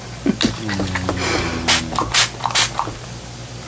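Pump mister of a makeup setting spray spritzed three times, about half a second apart, each a short hissing puff. A person's low hum comes just before the sprays and runs into the first one.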